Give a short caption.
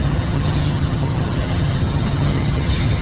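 Freight train of autorack cars rolling past: a steady low rumble of wheels on rail, with high-pitched squeals coming and going several times.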